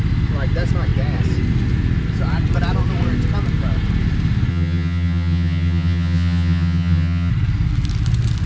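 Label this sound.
jeep engine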